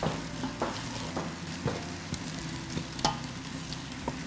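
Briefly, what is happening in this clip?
Wooden spoon stirring a halva mixture of flour, oil, almonds and dried fruit in a hot pan: a steady faint sizzle with a few scattered scrapes and taps of the spoon.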